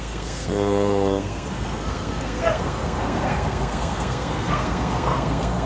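A single steady-pitched animal call lasting under a second, about half a second in, over steady background noise.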